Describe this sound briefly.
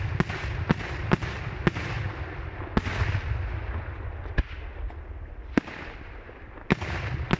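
Daylight fireworks display.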